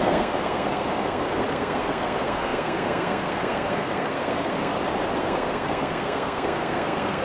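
Small woodland waterfall cascading over rocks: a steady rush of water, dropping slightly in level about half a second in.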